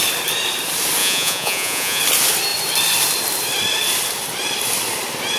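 Repeated short, high-pitched animal calls, about two a second, some falling in pitch, over a steady high hiss, with one sharp click a little over two seconds in.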